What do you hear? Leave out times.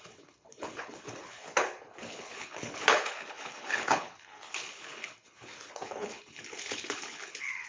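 Packing tape and plastic wrap being peeled, torn and crinkled off a heavily taped parcel, in irregular crackles and rips.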